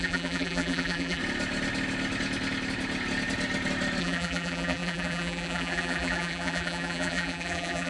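1996 Evinrude 28 Special two-stroke outboard running steadily on fast idle just after a cold start, its throttle still advanced.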